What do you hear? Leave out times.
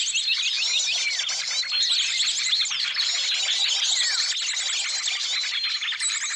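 Many small birds calling at once: a dense, unbroken chatter of overlapping chirps, rapid trills and squeaky calls. It is a lure recording (suara pikat) for drawing small birds in.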